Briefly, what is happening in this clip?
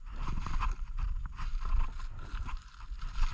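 Footsteps crunching and rustling through dry fallen leaf litter, in irregular steps, over a steady low rumble on the microphone.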